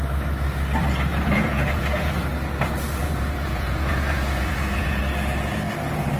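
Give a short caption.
A Cat 305.5E mini excavator's diesel engine running steadily as the machine works.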